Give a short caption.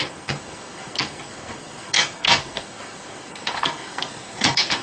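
1968 Commodore 2200 portable manual typewriter being worked by hand, its keys and tab mechanism giving irregular sharp clacks. There are about a dozen and a half of them.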